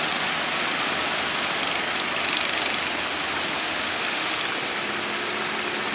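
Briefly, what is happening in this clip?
Steady rushing of surf breaking on the shore, with the faint hum of fishing boats' engines running offshore.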